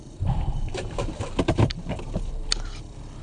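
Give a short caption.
A Ryko Softgloss Maxx automatic car wash machine running, heard from inside the car's cabin as a low rumble.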